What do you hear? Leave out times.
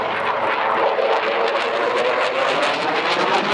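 Eurofighter Typhoon's twin EJ200 turbofan engines running hard through a flying display, a loud, continuous jet noise with sweeping tones that rise and fall as the aircraft moves across the sky.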